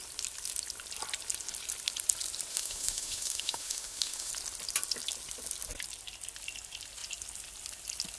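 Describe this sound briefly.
Batter-coated egg pakoras deep-frying in hot oil in a large kadhai: a steady crackling sizzle with many small pops.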